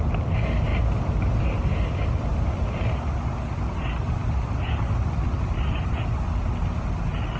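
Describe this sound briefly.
Manual dethatching rake pulled through the lawn in repeated short strokes.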